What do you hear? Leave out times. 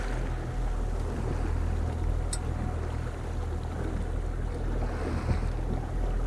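Small outboard motor running steadily at trolling speed, a steady low hum, with water washing around the hull and wind on the microphone.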